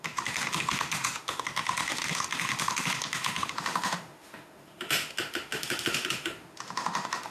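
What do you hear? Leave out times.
Fast typing on a Cherry MX Board 10.0 low-profile keyboard with Cherry MX Low Profile Red linear switches and slim ABS keycaps.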